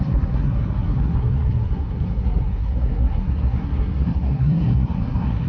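Car engine running, heard inside the cabin as a steady low hum and rumble.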